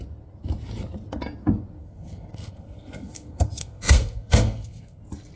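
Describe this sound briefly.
Chef's knife chopping chunks of kalabasa squash on a cutting board.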